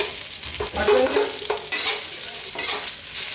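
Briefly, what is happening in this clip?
Greens sizzling in a hot steel wok as they are stir-fried, with a metal spatula scraping and knocking against the pan again and again over a steady frying hiss.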